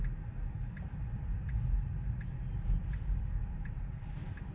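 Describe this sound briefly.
Low, steady rumble inside a Tesla's cabin.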